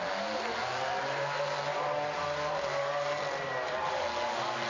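Several demolition derby cars' engines running at once, revving so that their pitches rise and fall over one another.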